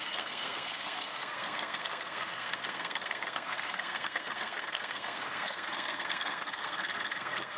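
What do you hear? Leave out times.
Wood lathe running steadily, a wad of fibre pressed against the spinning wooden goblet to burnish it, giving a continuous rubbing hiss over the hum of the machine.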